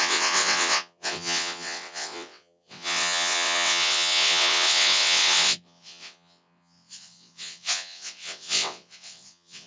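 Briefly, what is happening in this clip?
Hands rubbing and pressing masking tape onto XPS foam sheets of a model plane fuselage.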